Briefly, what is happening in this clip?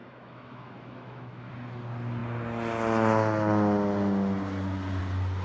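Single-engine agricultural spray plane making a low pass overhead.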